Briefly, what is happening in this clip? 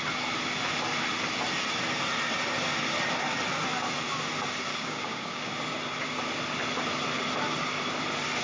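Sawmill band saw machinery running steadily, a loud even mechanical noise with a steady hum under it, the blade not yet in the wood.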